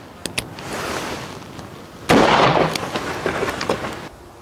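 A single .44 Magnum gunshot about two seconds in: a loud crack followed by a rumbling echo that dies away over a couple of seconds. A second, quieter sharp sound follows near the end.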